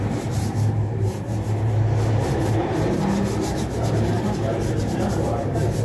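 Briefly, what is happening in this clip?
Graphite pencil scratching and rubbing on paper in quick repeated strokes while shading, over a low hum.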